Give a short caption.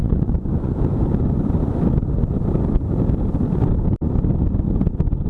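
Wind rushing over the microphone of a moving motorcycle, with the bike's engine running underneath. The noise is loud and steady.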